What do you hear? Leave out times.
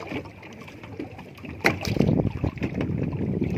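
Small fishing boat at sea.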